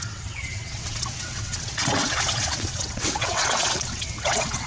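Long-tailed macaques splashing in a shallow pool: three bursts of splashing, the loudest about two seconds in, and a faint thin whistle twice.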